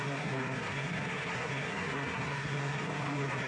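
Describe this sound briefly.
FDM 3D printer printing, its stepper motors whining in short rising and falling tones as the print head moves, over a steady hum.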